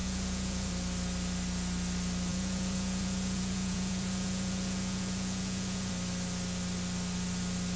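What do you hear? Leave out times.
Steady hiss with a constant low hum, the noise floor of the recording, with no other sound.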